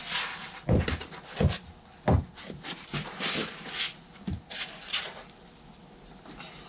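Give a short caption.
Hands handling a taped foam wing core on a workbench: scattered rubbing and rustling of hands on foam and masking tape, with a few sharp knocks.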